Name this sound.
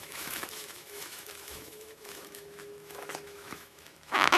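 bubble wrap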